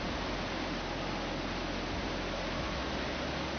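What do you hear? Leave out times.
Mae Ya Waterfall's water rushing over rock cascades, a steady loud rush of noise.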